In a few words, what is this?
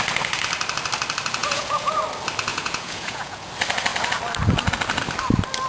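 airsoft gun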